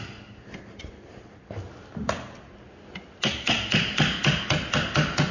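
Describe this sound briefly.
Hammer striking a steel chisel wedged in the joint of a 1936 Caterpillar RD-4 brake band, driving the bolted top section of the band apart.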